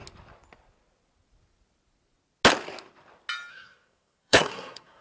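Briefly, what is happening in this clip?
Glock 41 .45 ACP pistol firing.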